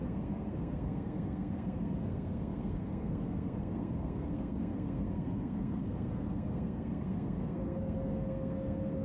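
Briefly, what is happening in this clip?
Airbus A320neo cabin noise on final approach: a steady engine hum with a faint whine.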